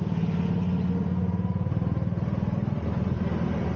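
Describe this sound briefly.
Rental go-kart driving at speed, heard from onboard. Its engine note runs throughout and rises and falls as the kart speeds up on the straights and slows for the corners.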